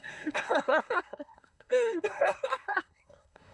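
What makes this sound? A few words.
laughter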